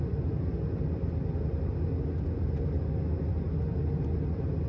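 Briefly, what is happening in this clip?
Steady cabin noise inside a jet airliner descending on approach to land: a deep, even rumble of the engines and rushing air with a lighter hiss above it, unchanging throughout.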